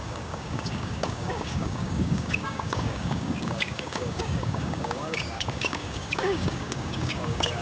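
Tennis balls struck by rackets and bouncing on an outdoor hard court during a rally: a series of sharp pops spaced about a second apart, over a low rumble.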